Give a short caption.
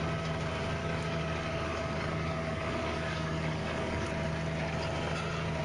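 Steady drone of a John Deere tractor's diesel engine working under load, with the PTO-driven sugarbeet harvester running behind it, heard from inside the tractor cab. The level holds even throughout, with a constant low hum and a steady higher whine.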